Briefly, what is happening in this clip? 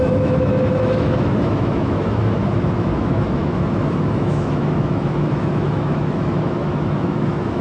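MTR Kwun Tong Line metro train running through a tunnel, heard from inside the train.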